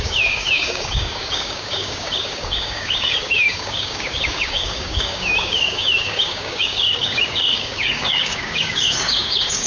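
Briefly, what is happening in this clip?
Birds chirping and calling.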